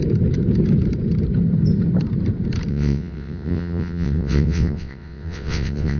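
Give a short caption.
Steady low rumble of a bicycle rolling along a paved path, heard from the moving bike, with scattered light clicks and rattles.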